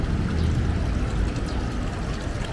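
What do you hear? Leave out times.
Steady rush of running water, with faint light ticks scattered through it.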